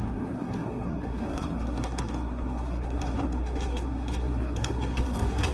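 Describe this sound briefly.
Dennis Trident double-decker bus under way, heard from the top deck.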